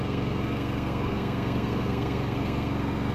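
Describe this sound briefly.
Cummins diesel engine of a Güleryüz Cobra GM 220-LE city bus idling steadily while the bus stands still, heard from inside the passenger cabin.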